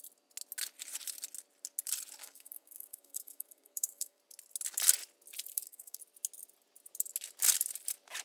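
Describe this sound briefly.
Camping gear being packed: fabric and plastic bags rustle and crinkle, with short ripping sounds.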